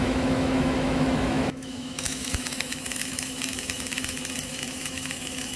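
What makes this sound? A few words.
welding arc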